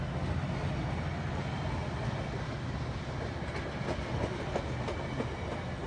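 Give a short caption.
Metra commuter train passing close by.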